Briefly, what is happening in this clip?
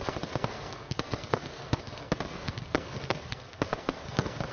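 Fireworks finale: a continuous barrage of aerial bursts, many bangs overlapping in quick succession.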